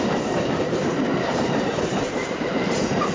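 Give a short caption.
Amtrak GE P42DC Genesis diesel locomotive passing close.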